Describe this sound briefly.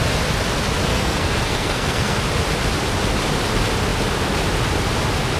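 Creek water pouring over small waterfalls and mossy rock ledges: a steady, full rush of falling water.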